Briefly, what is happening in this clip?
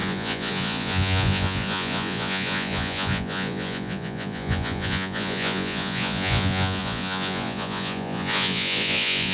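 A soft wipe rubbing back and forth across the screen of a Fluke 744 process calibrator: faint scratchy rustling and swishing.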